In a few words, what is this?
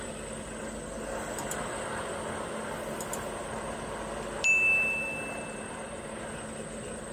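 engine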